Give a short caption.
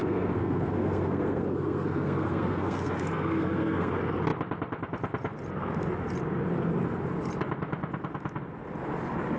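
AH-64 Apache helicopter's rotors and turbines running steadily overhead.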